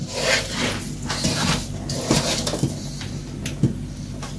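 A wooden spoon stirring and scraping kalijira rice as it fries in a pot, with a faint sizzle and irregular scratchy strokes.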